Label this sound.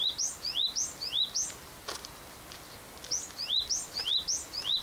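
pheasant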